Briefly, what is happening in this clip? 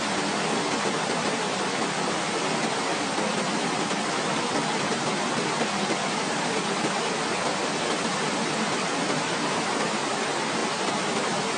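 Waterfall: a steady, unbroken rush of falling water, with little deep rumble.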